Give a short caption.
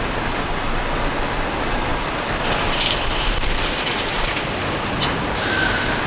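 Heavy lorries' diesel engines running and their tyres rolling over the wet yard.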